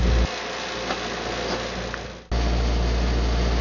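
Benchtop thickness planer running with a steady motor hum. The noise falls back about half a second in, fades out, then comes back abruptly at full level about two and a half seconds in.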